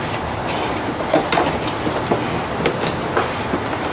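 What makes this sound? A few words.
scooter body panel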